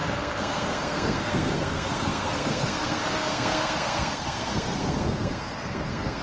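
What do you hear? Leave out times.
Gusty wind buffeting the microphone over jet engine noise.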